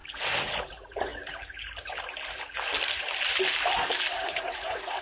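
Elephants splashing and sloshing water while drinking and wading in a shallow waterhole, in irregular noisy surges that grow stronger in the second half.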